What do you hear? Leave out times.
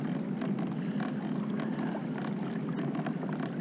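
Kayak under way on calm water: a steady low hum with water noise and light, irregular ticks and taps.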